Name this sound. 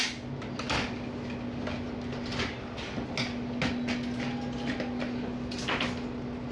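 laptop case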